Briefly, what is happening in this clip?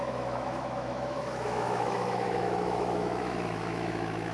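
Tractor engine running steadily under way, heard from inside the cab.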